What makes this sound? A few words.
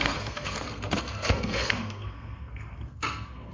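food wrapper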